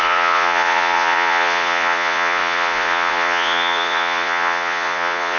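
Large arena crowd applauding steadily, with a few cheers heard above the clapping.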